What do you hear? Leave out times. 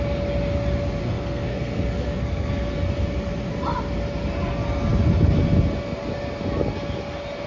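Steady drone of an inflatable obstacle course's electric air blower.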